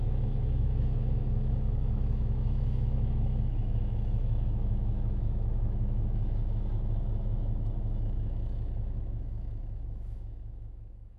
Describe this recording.
In the fishing port, Zoom H2n MS+XY